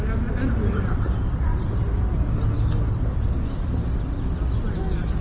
Bôrický park, Žilina, Slovensko
Just another corona saturday afternoon in city park.